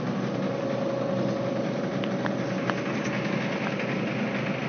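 Steady running hum of a refrigerated drink vending machine, with a faint held tone and a few light clicks.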